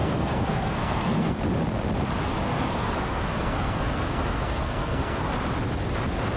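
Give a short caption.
Wind buffeting the microphone of a skier going fast downhill, mixed with the hiss and scrape of skis on firm, track-marked snow.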